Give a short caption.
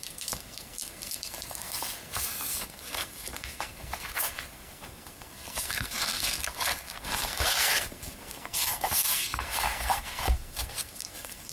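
Close-up crinkling, tearing and scratching of objects handled on a desk, in irregular crackly runs with many sharp clicks.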